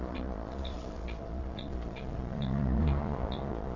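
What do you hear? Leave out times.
Cab interior of a diesel-pusher Class A motorhome on the move.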